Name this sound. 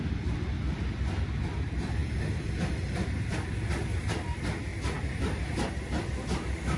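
train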